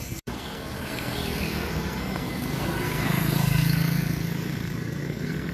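A motor vehicle passing on an open road: a low engine hum swells to its loudest a little past the middle and then eases, over steady road and wind noise. The sound cuts out for an instant about half a second in.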